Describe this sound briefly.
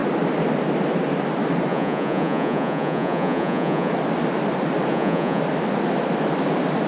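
Fast water of the Gallatin River rushing steadily over rocks in rapids.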